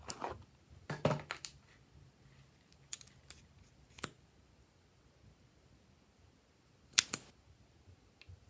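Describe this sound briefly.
Hands handling plastic slime containers and a piping bag.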